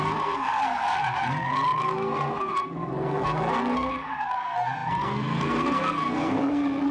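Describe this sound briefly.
A Chrysler 300 with a 6.4-litre Hemi V8 doing doughnuts: a continuous, wavering tyre squeal over the engine revving up and down in repeated surges as the spinning rear tyres burn and smoke.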